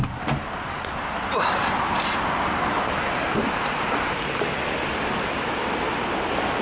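A car door being opened, then a few clicks and knocks as a Kia's tailgate is unlatched and lifted, over a steady hiss.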